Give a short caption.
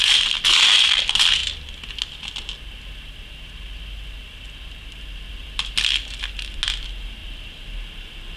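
Loose beads clattering against each other and a plastic tray as fingers sift through them.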